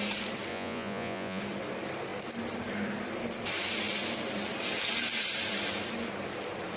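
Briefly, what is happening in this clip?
Water sloshing and splashing in a plastic bowl as hands push dry ragi vermicelli down to soak, the swishing coming and going in patches over a steady low hum.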